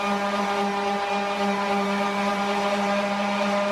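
Handheld electric sander running at a steady, constant-pitched hum as it sands a painted wooden panel back to bare wood.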